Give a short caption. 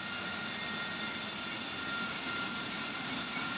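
AV-8B Harrier II's Rolls-Royce Pegasus turbofan running on deck: a steady high, many-toned whine over a rushing noise.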